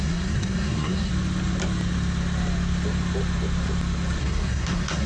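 Steady low mechanical hum, with a few light clicks scattered through it.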